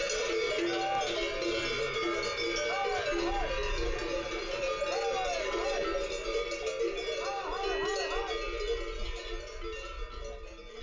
Ascending cows and their farmer. recorded at 2000 meters up the mountain. WLD
Gsteigwiler, Switzerland, 1 August 2009